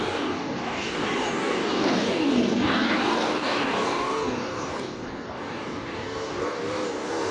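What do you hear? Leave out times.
Simulated engine sound from a Sense ESS One Plus sound module on a Losi Baja Rey RC trophy truck, rising and falling in pitch with the throttle, with a hiss of tyres on gravel.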